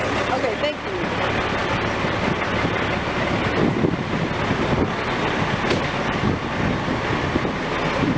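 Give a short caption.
Running vehicle engines and road traffic, a steady noisy rumble with a constant low hum, with indistinct voices mixed in.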